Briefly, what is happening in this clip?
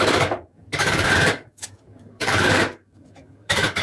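A handheld powered chisel runs in about ten short bursts of rapid hammering, its blade cutting into the willow edge of a cricket bat, with brief pauses between bursts.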